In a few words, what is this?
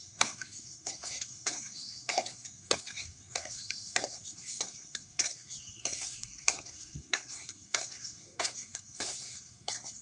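footsteps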